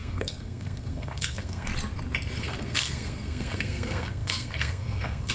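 Close-miked eating of spaghetti in tomato sauce: wet chewing, lip smacks and a slurp of noodles, heard as a run of short sharp clicks. Under it runs a steady low rumble, which the eater wonders is an airplane.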